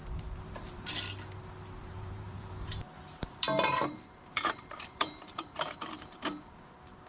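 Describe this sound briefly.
Metal hand tools clinking, knocking and scraping on metal exhaust parts in irregular sharp hits.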